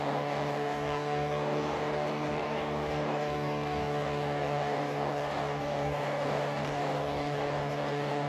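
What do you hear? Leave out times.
Benelli TNT 125's single-cylinder four-stroke engine heard from the rider's seat on the move.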